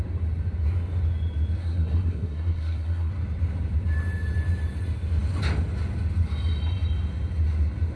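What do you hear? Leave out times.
Freight train of covered and open hopper cars rolling past close by: a steady low rumble of wheels on rail, with brief high wheel squeals now and then and a few sharp clanks.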